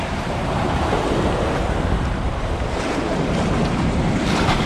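Sea surf washing against rocks, with wind buffeting the microphone.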